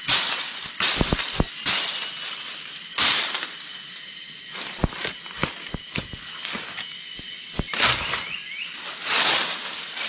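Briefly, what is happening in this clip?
Dry twigs and small branches of a fallen tree snapping and cracking by hand, with dead leaves rustling, in an irregular string of sharp snaps and short bursts of rustle.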